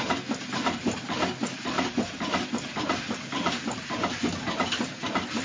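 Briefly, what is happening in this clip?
Shareef 18 hp single-cylinder 'Kala Desi' cold-start diesel engine running steadily, with a fast, even beat.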